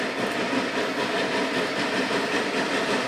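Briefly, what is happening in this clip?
Heisler geared steam locomotive No. 6's L&N three-chime steam whistle blowing.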